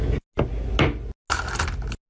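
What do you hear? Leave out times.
Pen and marker tips scratching on paper in short chopped-up stretches over a low steady hum.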